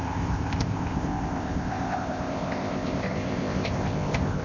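A motor vehicle passing close by: a low engine-and-tyre rumble that swells to its loudest about three and a half seconds in, then starts to ease off.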